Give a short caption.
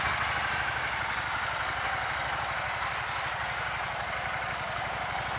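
2012 Can-Am Spyder RTS SE5's Rotax 998 V-twin idling steadily, just after being started.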